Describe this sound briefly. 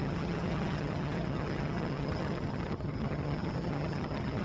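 DJI Phantom quadcopter's motors and propellers whining in flight, heard from the camera on board, with a pitch that shifts now and then. Wind buffets the microphone.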